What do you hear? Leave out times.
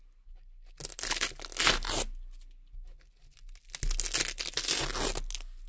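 Velcro hook-and-loop strips being peeled off a Velcro-covered board.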